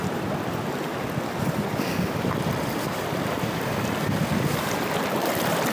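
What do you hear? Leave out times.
Rushing brown floodwater.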